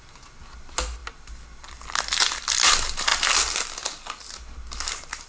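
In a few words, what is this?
plastic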